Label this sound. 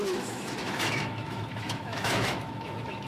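bagging machine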